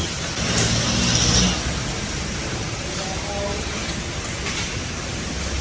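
Steady low rumble of background noise with faint voices of people talking at a distance.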